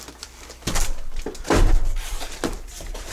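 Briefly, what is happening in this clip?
Clear plastic packing crinkling and cardboard boxes rustling and scraping as boxes of model train track are lifted out of a shipping carton.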